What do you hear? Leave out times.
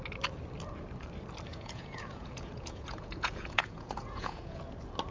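Dogs eating from stainless steel bowls: chewing and biting, with many scattered sharp clicks, over a steady low rumble.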